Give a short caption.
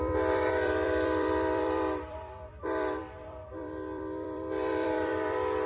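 A passenger locomotive's air horn sounding a chord of several tones in the grade-crossing pattern: long, long, short, long.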